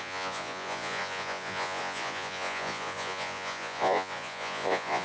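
Light rain pattering steadily on the tarp shelter's fabric, with two brief, louder sounds about three and a half and four and a half seconds in.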